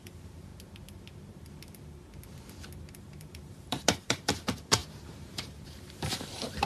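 Hands handling small toys on paper sheets: a quick run of about six sharp clicks or taps a little after three and a half seconds in, then a brief scuffle of handling noise as a plastic rainbow puzzle ball and a squishy are swept up near the end.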